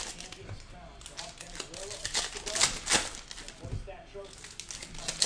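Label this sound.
card pack wrapper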